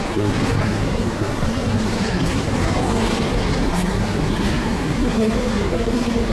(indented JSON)
{
  "title": "Rijksmuseum De Weteringschans, Amsterdam, Nizozemsko - walking along the Masters",
  "date": "2015-02-28 13:20:00",
  "latitude": "52.36",
  "longitude": "4.89",
  "altitude": "12",
  "timezone": "Europe/Amsterdam"
}